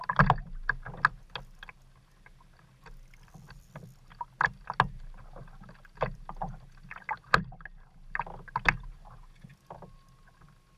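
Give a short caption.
Sea water slapping against a fishing kayak's hull, with many scattered knocks and clicks from the boat and from a spinning reel being wound in.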